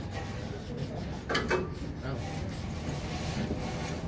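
Handling noise from work on a hydraulic boom cylinder during reassembly, with a single sharp knock about one and a half seconds in.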